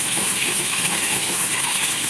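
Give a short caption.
Kitchen tap running steadily into a plastic bowl of minced mutton in a steel sink, the water splashing as hands rinse and work the meat.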